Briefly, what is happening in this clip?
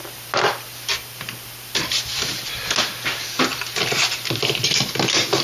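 Scattered clicks and light taps of small metal RC-truck parts and hand tools being handled on a workbench, with a couple of brief rustles, over a low steady hum.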